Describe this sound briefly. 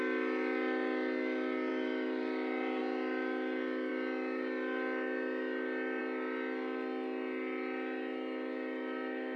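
Leslie S5T variable-orifice five-chime locomotive air horn blowing a steady chord.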